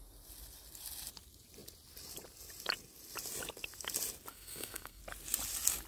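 Dry grass and stalks crackling and rustling underfoot as someone walks through a dry field, with irregular crunches and a couple of louder rustles.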